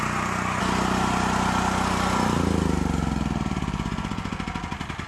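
Westinghouse WGen7500 generator's single-cylinder engine running steadily after its remote start; about halfway through, its pitch drops and it winds down, running slower and fainter, as it is shut off.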